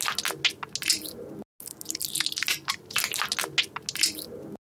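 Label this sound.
hand washing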